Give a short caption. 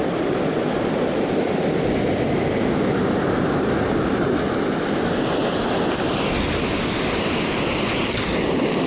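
Steady rush of river water tumbling over a rocky rapid close to the microphone.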